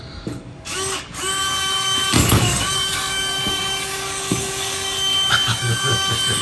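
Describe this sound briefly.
Cordless drill driving screws into drywall.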